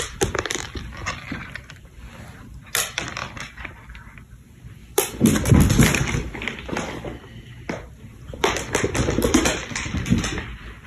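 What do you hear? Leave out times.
A cat crunching dry cat treats off a hardwood floor, in crackly spells, with several sharp clicks of treats dropping onto the wood.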